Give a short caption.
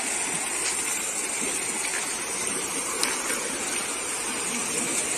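Flowing river water, a steady rushing, with a constant high-pitched hiss over it.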